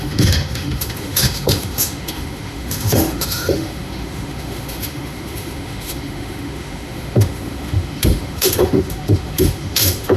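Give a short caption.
Kitchen knife cutting pumpkin on a wooden cutting board: irregular knocks of the blade against the board.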